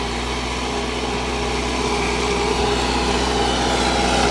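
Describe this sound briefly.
Massey Ferguson 385's Perkins four-cylinder diesel engine running steadily as the tractor pulls a disc harrow through tilled soil.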